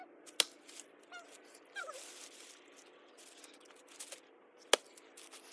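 Axe blade striking a log twice while splitting firewood, once about half a second in and again, louder, about four and a half seconds in. Short chirps and rustling of dry leaves underfoot come in between.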